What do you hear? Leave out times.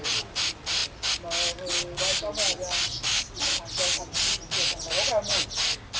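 Aerosol can of Plasti Dip spraying onto an alloy wheel.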